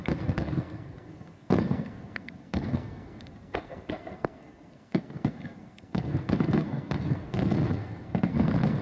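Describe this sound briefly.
Aerial firework shells bursting in quick succession.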